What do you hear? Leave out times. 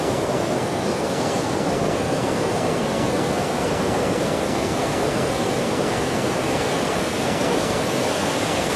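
Sea surf breaking and washing up a sand beach: a steady rushing wash.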